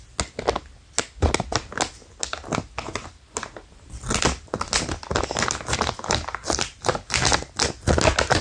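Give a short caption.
Crinkling and rustling of a large plastic mystery bag as it is handled and cut open with scissors.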